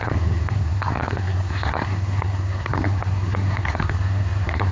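A steady low hum runs throughout, with scattered faint clicks and ticks over it at irregular intervals.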